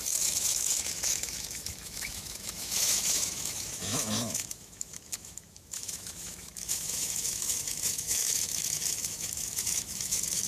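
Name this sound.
swan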